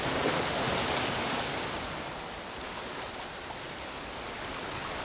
頭城鎮外澳里, Yilan County - Sound of the waves
On the coast, Sound of the waves, Very hot weather
Zoom H6+ Rode NT4
7 July 2014, ~13:00